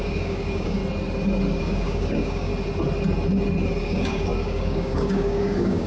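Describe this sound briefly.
A truck's engine running steadily, a constant low rumble and hum, with scattered rattles and knocks over it.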